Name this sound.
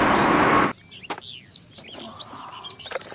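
jet airliner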